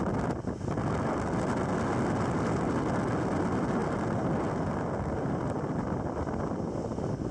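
Motorboat running at speed, a steady loud rush of engine and churned wake water, with wind buffeting the microphone.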